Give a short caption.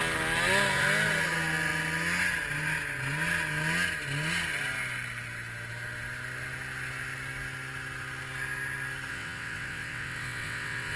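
Arctic Cat 700 two-stroke snowmobile engine idling, blipped up and down a few times.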